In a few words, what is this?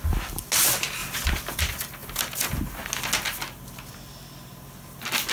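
paper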